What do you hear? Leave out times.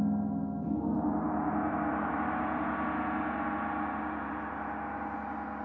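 Hanging bossed gongs struck and ringing in low tones.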